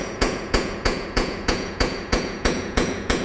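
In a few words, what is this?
hammer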